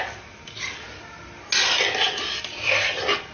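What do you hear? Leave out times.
Metal spatula scraping and knocking against a metal kadai while stirring watery khichdi.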